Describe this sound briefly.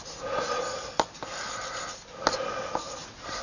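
Chalk writing on a blackboard: faint, scratchy strokes in short runs with brief gaps, and a few sharp taps as the chalk strikes the board.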